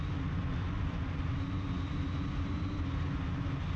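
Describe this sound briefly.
Multirotor drone's brushless motors and carbon-fibre propellers running steadily in flight, heard from the drone's own onboard camera: a constant whine at several fixed pitches over a heavy low rumble.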